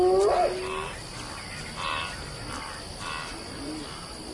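A spotted hyena giving a whoop call to summon its clan. The call climbs sharply in pitch and ends within the first second. Fainter short calls follow, over a steady thin high tone.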